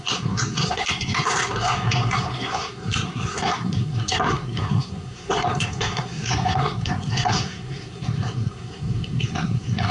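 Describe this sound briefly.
Fingers mixing rice and chicken curry on steel thali plates: irregular small clicks and taps against the steel, some with a short metallic ring, over a steady low hum.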